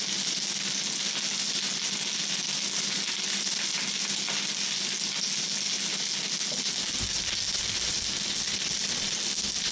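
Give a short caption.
Fish fingers and egg frying in a pan, a steady sizzle.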